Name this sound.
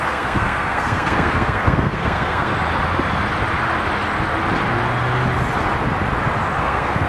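traffic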